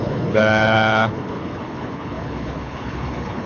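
Steady city street traffic noise, with a tram passing.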